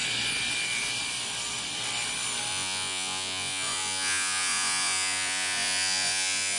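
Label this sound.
table saw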